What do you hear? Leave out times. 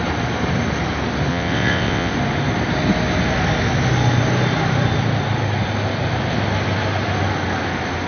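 Steady street traffic noise.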